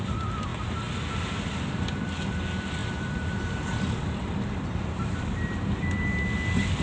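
A car driving on a wet road, heard from inside the cabin: a steady low rumble of engine and tyres. A thin, steady high tone sits over it, stepping higher about five and a half seconds in.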